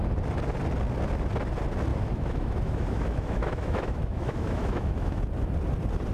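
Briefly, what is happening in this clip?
Steady rush of wind on a microphone mounted under a high-wing light aircraft's wing, over the aircraft's engine noise, through final approach, touchdown and rollout.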